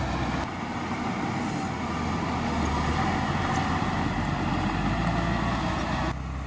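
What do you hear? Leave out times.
Heavy diesel earthmoving machinery running steadily and loudly.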